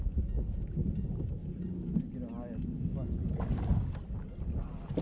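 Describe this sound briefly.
Wind buffeting the microphone on an open bass boat, with water lapping against the hull.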